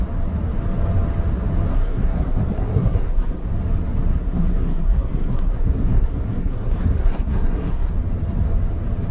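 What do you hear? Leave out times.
Bus running on the road: steady engine and road rumble, with a faint steady whine.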